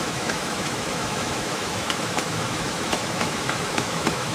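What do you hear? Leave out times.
Steady rush of a small waterfall pouring into a rock pool.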